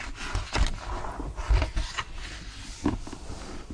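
A page of a glossy hardcover picture book being turned by hand and laid flat: paper rustling with a few sharp crackles and taps.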